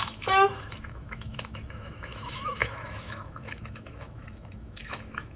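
A person biting into and chewing food held in the hands: quiet mouth and chewing sounds, with a few sharp bite clicks at the start and again about four and a half seconds in.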